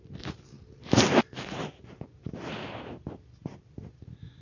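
A run of short rustling, scraping noises, the loudest about a second in, with two longer ones after it and a few light ticks.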